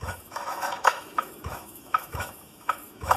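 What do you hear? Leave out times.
Stihl MS 880 chainsaw's large two-stroke engine being cold-started after five months unused. There is a long series of uneven knocks and pops as it is cranked over by the pull cord. After a short pause it catches and runs, its speed swinging up and down briefly before it settles into a steady run.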